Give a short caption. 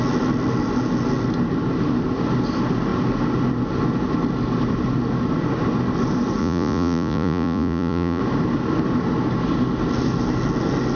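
A motor vehicle's engine running at a steady speed, a constant hum over road and wind noise, with a few brief hissy gusts early on.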